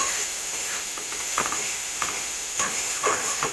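Metal spatula scraping and stirring chopped tomato into onion paste frying in oil in a metal wok (kadai), about six strokes over a steady sizzle.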